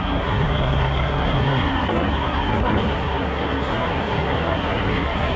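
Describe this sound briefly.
Heavy diesel truck engine idling steadily.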